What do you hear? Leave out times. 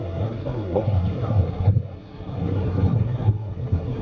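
Wind buffeting a deck-mounted action camera's microphone over the rush and splash of water along the hull of a Musto Skiff sailing dinghy moving at speed.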